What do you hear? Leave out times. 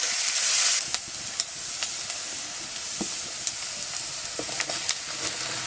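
Green soybeans and vegetables frying in hot oil in a metal wok as they are stirred.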